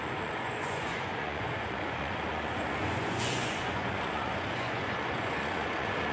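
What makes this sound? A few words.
fire engine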